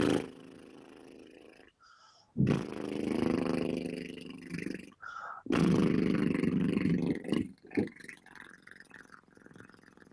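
A man doing a voiced lip trill as a vocal warm-up: a buzzing "brrr" through loosely closed lips, held twice for two to three seconds each with a short break between.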